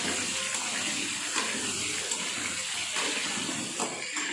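Potato chunks sizzling steadily in hot mustard oil in an aluminium kadai, stirred with a metal spatula, with a few light scrapes and taps of the spatula on the pan.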